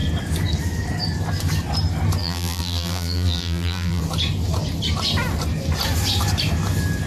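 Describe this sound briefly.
Newborn Shih Tzu puppies nursing, with many faint, short high squeaks and clicks over a steady low hum.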